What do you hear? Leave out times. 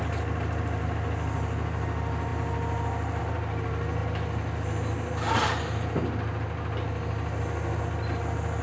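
Diesel engine of a Cat wheeled material handler running steadily.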